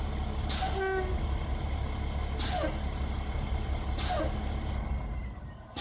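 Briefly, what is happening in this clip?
7.6-litre DT466E diesel engine of a 2003 IC CE300 school bus idling.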